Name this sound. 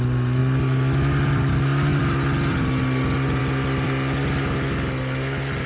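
snowmobile engine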